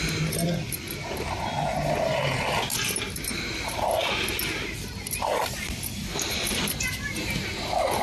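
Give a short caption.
Goat being hand-milked from one teat into a steel pot.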